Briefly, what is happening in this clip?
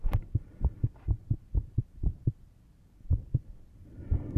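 A human heartbeat heard through a stethoscope.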